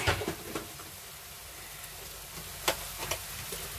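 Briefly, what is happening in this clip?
Eggplant adobo sizzling steadily in olive oil in a pan.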